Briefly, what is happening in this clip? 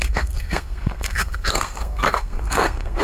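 Close-miked crunching of crispy guoba crackers (fried grain crust snack) being bitten and chewed, with many sharp crackles in quick succession, over a steady low hum.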